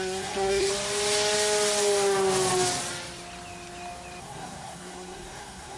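3D-printed RC model P-47 Thunderbolt flying past: a steady motor-and-propeller whine with a hiss of air swells to its loudest about two seconds in. It then drops slightly in pitch and fades to a fainter steady drone as the plane moves away.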